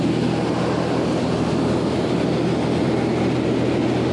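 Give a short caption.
Light aircraft's engine and propeller droning steadily in cruise, heard from inside the cockpit together with the rush of the airflow.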